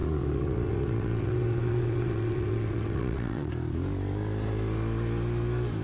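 Honda CRF125F four-stroke single-cylinder dirt bike engine pulling under throttle at steady high revs. It eases off about three and a half seconds in, picks up again, and backs off once more near the end.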